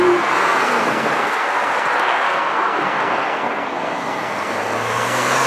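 Cars accelerating past on a road: a brief rising engine rev at the start, then steady tyre and road noise, and a second car's lower engine note climbing slightly near the end as it comes by.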